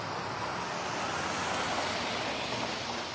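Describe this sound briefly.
Street traffic: vehicles passing one after another, each swelling and fading.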